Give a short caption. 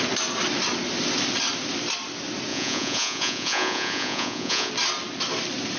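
Restaurant kitchen clatter: many sharp clicks and knocks, with aluminium foil and deli paper crinkling as a cheesesteak is wrapped. Underneath is a steady sizzle from a griddle.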